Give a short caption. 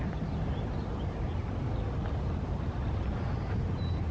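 Outdoor woodland ambience.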